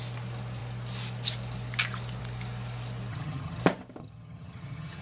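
Short hissing spurts of lubricant applied to the threads of a bolt-and-bushing gear puller, with a sharp knock about three and a half seconds in, over a steady low hum.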